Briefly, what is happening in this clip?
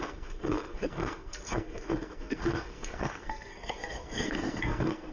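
Matcha ice being crunched and chewed, picked up by a lapel microphone.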